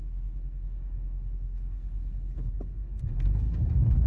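Low rumble of a vehicle driving over a rough, muddy stream-bed track, heard from inside the cab, with a few light knocks; the rumble grows louder about three seconds in.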